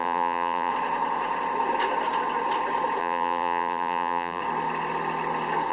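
Fruit-harvesting platform running steadily through the orchard row: an even machine hum with a high steady whine, and a few light clicks about one and a half to two and a half seconds in.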